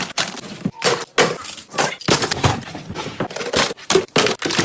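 Plastic toys (magnetic building tiles, toy cars and plastic pieces) dropped by the handful into a plastic storage bin, clattering in quick, irregular knocks.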